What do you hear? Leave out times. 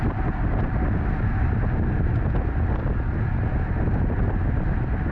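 Steady, loud wind rushing over the microphone of a camera on a racing bicycle at speed.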